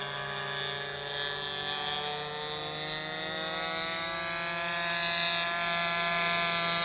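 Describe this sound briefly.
R/C model airplane's 31cc Ryobi gas engine turning a 16x8 three-blade prop, buzzing steadily in flight.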